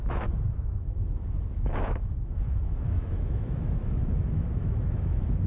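Wind buffeting the microphone of a paraglider pilot in flight: a steady low rumble, with two short bursts of hiss about half a second and two seconds in. No engine is heard.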